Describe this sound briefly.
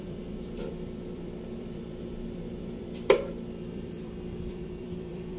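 Steady low mechanical hum, like a motor or appliance running.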